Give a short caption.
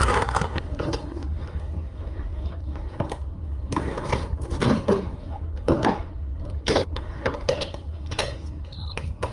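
Kitchen handling sounds: scattered knocks and clatter of containers and dishes.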